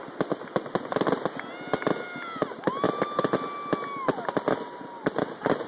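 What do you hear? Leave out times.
Fireworks going off in a dense, rapid barrage of crackling and popping.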